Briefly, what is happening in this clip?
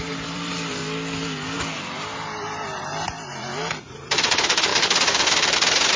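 Modified pickup trucks' engines at full throttle climbing a sand dune. The exhaust gives a rapid, harsh rattle, and the engine note rises and falls as the throttle is worked.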